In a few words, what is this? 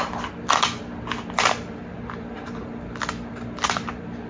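scissors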